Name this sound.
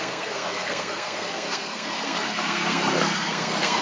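background noise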